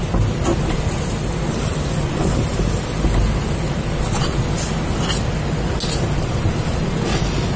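Egg mixture sizzling steadily in a hot pan over a gas burner. There are a few light clicks about halfway through as the pan and its contents are handled.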